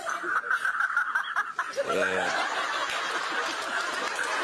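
Studio audience laughing and snickering, a steady wash of many people's laughter, with one short voiced sound about two seconds in.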